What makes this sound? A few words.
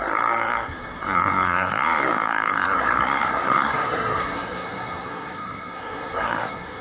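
motorcycle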